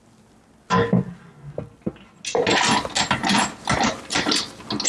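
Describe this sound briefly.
Metal lid and clamp knobs of a Superclear epoxy resin pressure pot being handled and fitted by gloved hands.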